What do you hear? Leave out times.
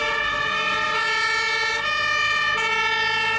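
German fire engines' two-tone sirens (Martinshorn) alternating between a high and a low note. In the first part more than one siren overlaps over a low rumble.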